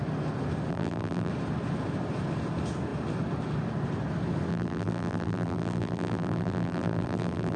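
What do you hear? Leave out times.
Steady cabin noise of a moving road vehicle: a low engine hum under continuous tyre and road rumble, even throughout.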